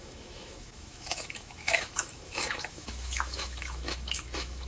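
A person biting into and chewing a crisp pickled cucumber slice, with a run of irregular crunches starting about a second in. A low hum comes in about three seconds in.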